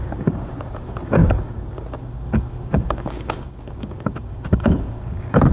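Scattered plastic clicks and knocks as a replacement HVAC blower motor is pushed and twisted into its plastic housing, working its retaining clips into place. The sharpest knock comes about a second in, with a few more near the end.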